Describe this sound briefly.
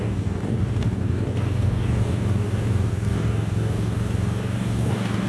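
Can-Am Outlander XMR ATV's V-twin engine running steadily.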